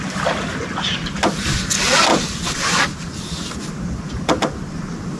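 Water sloshing quietly against the hull of a small flats skiff, swelling briefly about two seconds in, with a few light knocks.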